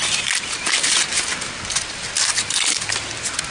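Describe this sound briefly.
Footsteps with rustling and crackling of dry leaves and plant stalks, in irregular short snaps and crunches.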